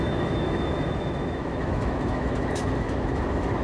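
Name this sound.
diesel locomotive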